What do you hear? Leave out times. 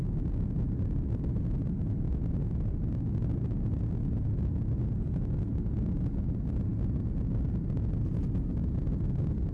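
Airbus A330 cabin noise in the climb after takeoff: the jet engines and rushing air make a steady, loud, low rumble.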